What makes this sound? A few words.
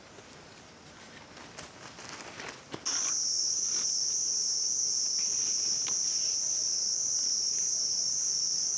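insect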